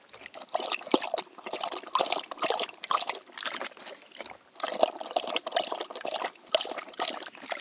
Dog lapping up water from a bowl in the yard. Please write in the comments where you used this sound. Thanks!
liquid, gurgling